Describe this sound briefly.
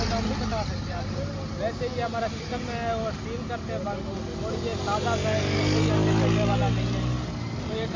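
A man talking over road traffic.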